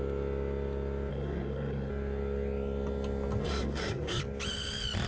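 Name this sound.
power drill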